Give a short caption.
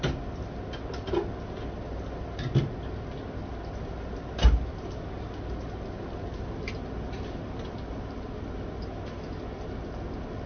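Breaded tilapia fillets frying in shallow oil in a skillet: a steady sizzle with a few sharper pops and knocks scattered through it.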